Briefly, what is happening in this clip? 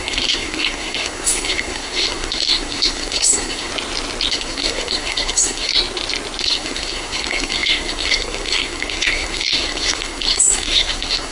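Hedgehog chewing a wart-biter bush cricket.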